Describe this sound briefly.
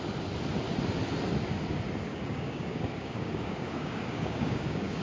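Rough sea surf: waves breaking and washing up a sandy beach in a steady, uneven rush. Wind buffets the microphone, giving a low rumble.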